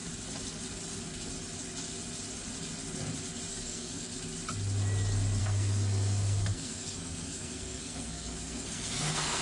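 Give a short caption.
Vaillant combination boiler cycling in its fault loop.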